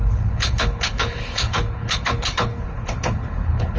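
Starter solenoid on a seized Mercruiser 4.3 V6 clicking rapidly and irregularly, several clicks a second with short pauses, some joined by a faint steady tone. The starter is trying to engage but the seized engine does not turn, and the contact sounds intermittent.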